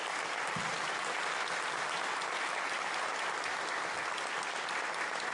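An audience applauding steadily for several seconds, many hands clapping at once.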